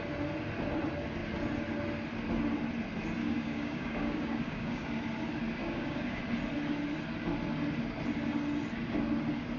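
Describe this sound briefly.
G&E metal shaper running under power.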